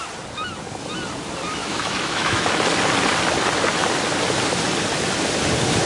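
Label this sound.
sea waves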